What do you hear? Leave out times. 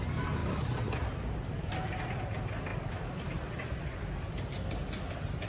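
Busy road traffic: a steady rumble of engines and tyres.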